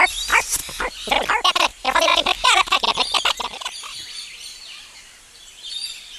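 A character voice making short pitched vocal sounds for about four seconds, then fading to faint background ambience with a light high hiss.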